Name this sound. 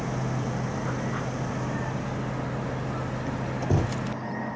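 traffic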